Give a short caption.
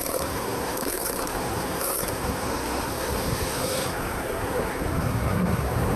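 Steady outdoor background noise with a faint constant hum.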